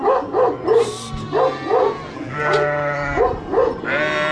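A flock of sheep and lambs bleating: a quick run of short calls, then two long, drawn-out bleats.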